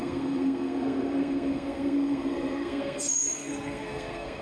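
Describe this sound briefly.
JR 185-series electric train pulling out of a station and picking up speed: its traction motors whine, the tones slowly rising in pitch, over the running noise of the cars.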